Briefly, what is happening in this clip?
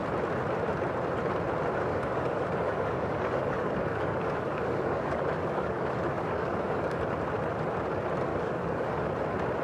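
Steady rain, an even, unchanging rush of noise with no distinct drops standing out.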